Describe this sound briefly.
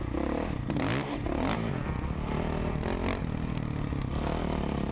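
A KTM 525 SX four-stroke single-cylinder motocross engine, heard from the rider's helmet camera, revving up and down repeatedly as it is ridden hard, rising and falling in pitch over and over. Wind buffeting and clattering knocks from the bike over rough ground run through it.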